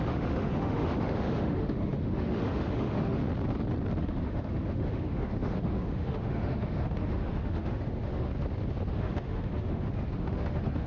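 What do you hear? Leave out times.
Skydiving freefall wind rushing over a helmet-mounted camera's microphone, loud and steady.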